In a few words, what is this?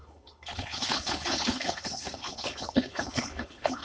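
plastic bottle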